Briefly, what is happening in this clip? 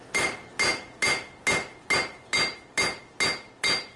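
Hammer blows on hot steel over an anvil.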